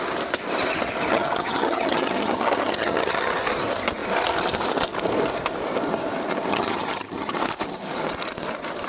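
Skateboard wheels rolling over rough pavement: a steady gritty noise with scattered clicks and ticks.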